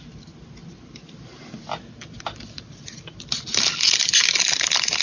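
A few faint clicks of trading cards being handled. About two-thirds of the way in, the crinkling of a shiny Pokémon booster pack wrapper starts and carries on to the end.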